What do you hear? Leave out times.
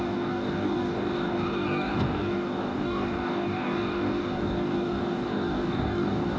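Steady electric hum with several fixed tones, typical of the electric pedestal fan's motor running.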